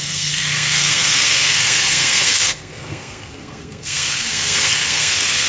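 Red-hot leaf-spring steel axe head being quenched in water, sizzling in two long hisses with a break of about a second between, as the edge is dipped, lifted and dipped again to harden it.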